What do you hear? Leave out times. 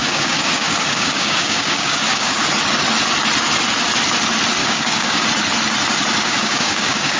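Red envelope making machine running.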